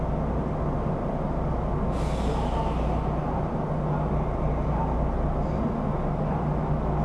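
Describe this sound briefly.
Odakyu 1000 series electric train with a steady low hum from its equipment.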